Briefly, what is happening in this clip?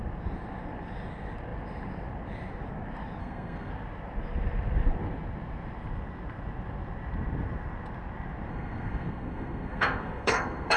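Wind buffeting the microphone.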